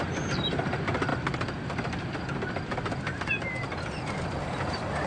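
Short bird chirps scattered over the running noise of an O-gauge model train rolling past, its wheels clicking over the track.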